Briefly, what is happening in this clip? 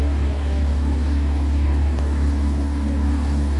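A small motorboat's engine running steadily under way, a loud low drone.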